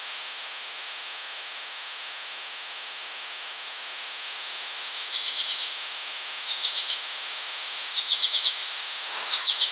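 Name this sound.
insects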